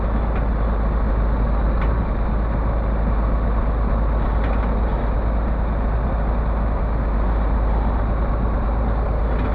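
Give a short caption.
Komatsu PC300 excavator's diesel engine running steadily while its upper structure swings round on the trailer.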